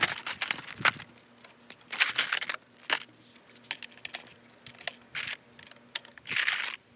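Loose 5.45x39mm cartridges clicking and rattling against each other as a gloved hand picks them out of a clear plastic ammo box, with irregular clicks and short bursts of plastic crinkling and rustling.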